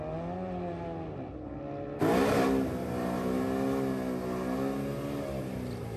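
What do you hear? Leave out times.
Loud high-performance car engines revving and accelerating, the pitch climbing and dropping several times.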